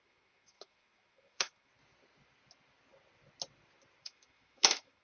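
Scattered light clicks and taps of paper and a slim hand tool against a craft mat as a paper strip is folded over and pressed down, about six in all, the sharpest about one and a half seconds in and near the end.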